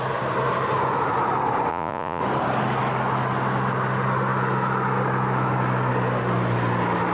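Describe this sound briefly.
Airbus A330-200 jet engines running at low power as the airliner rolls past on the runway.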